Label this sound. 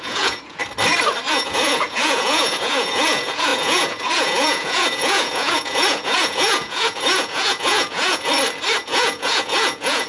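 hand tool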